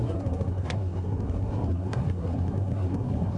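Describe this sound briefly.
Steady engine and tyre drone inside the cabin of a manual Subaru cruising on a dirt road, with a few faint ticks scattered through it.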